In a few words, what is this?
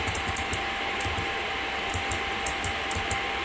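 computer clicks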